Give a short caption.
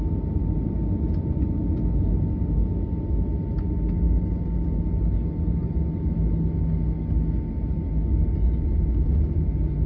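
Cabin noise of a jet airliner taxiing: a steady low rumble from the engines and rolling wheels, with a thin, steady whine running through it.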